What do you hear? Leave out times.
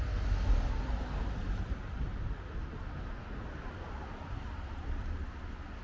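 Town street traffic ambience: a steady low rumble of cars.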